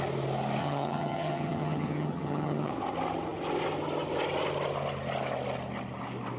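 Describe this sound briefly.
Hawker Sea Fury's Bristol Centaurus Mk.18 18-cylinder sleeve-valve radial engine and its AD-4 Skyraider propeller at high power in a low pass and climb, loud and continuous.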